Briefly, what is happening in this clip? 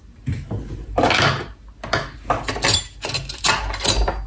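Tweezers and small metal hand tools clicking and scraping on a workbench.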